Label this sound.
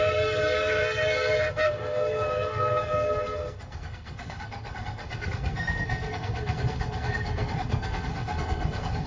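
steam whistle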